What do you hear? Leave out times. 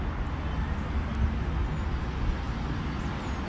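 Steady outdoor street ambience of a walk through a seaside neighbourhood: a continuous low rumble with a few faint high chirps.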